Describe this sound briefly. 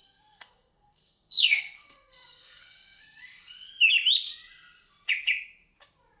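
Golden-fronted leafbird singing vigorously.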